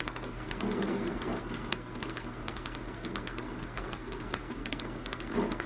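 Homemade rotary switch turned by a small 12-volt motor running slowly, just above stalling. Its brushes strike the hard-drive bearing contacts to pulse the coils, making a fast, irregular run of sharp clicks over a low steady hum.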